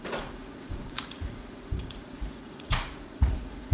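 Irregular clicks and light knocks from a computer keyboard and mouse, about nine in a few seconds, over a faint steady hum.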